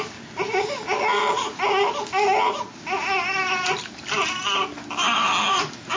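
Newborn baby crying while being bathed: a series of short, high-pitched wails, several with a wavering pitch.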